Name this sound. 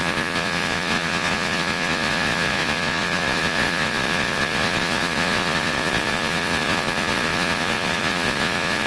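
fire engine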